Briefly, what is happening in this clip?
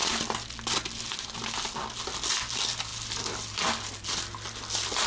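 Small yellow padded paper mailer being torn open and crumpled by hand: irregular crinkling and tearing strokes throughout.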